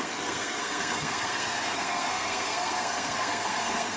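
Steady hissing rush of a MAP gas torch flame, left burning after heating the connecting rod's small end for a heat-press wrist pin fit.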